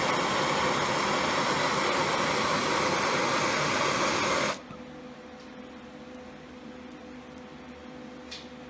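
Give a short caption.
Handheld gas torch flame hissing steadily while heating a steel plate for soldering.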